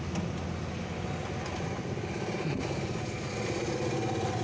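Tata Indigo's DICOR common-rail diesel engine running steadily at idle, just after its new diesel filter was fitted and hand-primed. A single short knock sounds a little past halfway.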